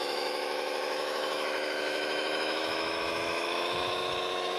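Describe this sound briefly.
Radio-controlled model dump truck's electric drive motors and gearbox whining steadily under load in mud.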